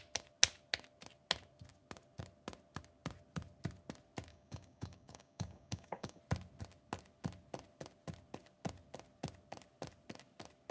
Claws animal (foley)
It's a foley that you can layer with animals or creatures footsteps. Here could be a cat or a dog
There's a tiny background noise that you can remove with Izotope's plugins
animal, animals, cat, cats, claw, claws, dog, domestic, meow, pet, pets